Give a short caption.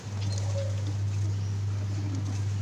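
Caged turtle doves at the nest while an adult feeds its squab.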